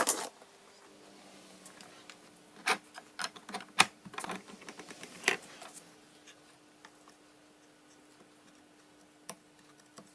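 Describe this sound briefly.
Light clicks and knocks of small dovetailed wooden box parts and bar clamps being handled and set down on a wooden workbench, in irregular clusters.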